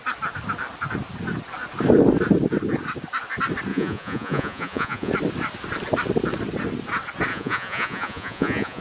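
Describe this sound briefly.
A large flock of domestic ducks quacking, many short calls overlapping in a constant chatter.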